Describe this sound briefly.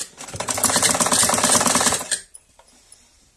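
Domestic sewing machine stitching a seam, joining the sleeve to the kurti body, in four runs with short pauses between.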